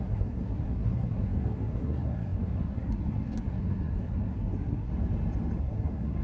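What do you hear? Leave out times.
Steady low road and engine rumble inside a car cabin as the car cruises along a highway.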